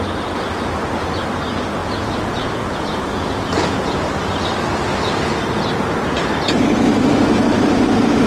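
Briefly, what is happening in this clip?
Steady traffic noise.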